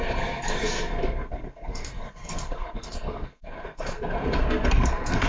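Computer mouse buttons clicking: a series of short, sharp clicks spaced irregularly through the last few seconds.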